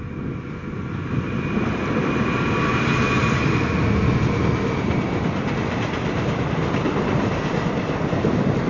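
Class 66 diesel locomotive passing close by, its engine note peaking about three seconds in and dropping slightly in pitch as it goes past. Then the steady rolling noise of loaded container flat wagons running by on the rails.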